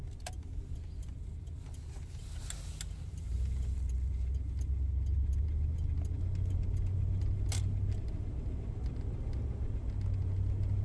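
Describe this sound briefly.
1978 Cadillac Sedan deVille's engine and road noise heard from inside the cabin.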